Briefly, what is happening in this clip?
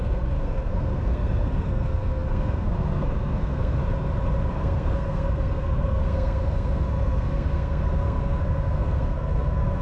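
Inside a Volvo semi truck's cab at highway speed: the diesel engine and tyres make a steady low drone, with a steady hum running through it.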